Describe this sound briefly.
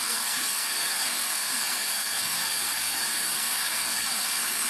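Steady hiss of steam from a Kamenstein locomotive-shaped tea kettle on a gas burner, the steam jet blowing against the louvers of the rear wheel to spin it.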